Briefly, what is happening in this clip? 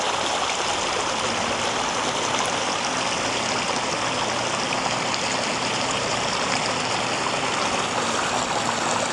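Water pouring from a small inlet into a pond, a steady, unbroken rush of running water.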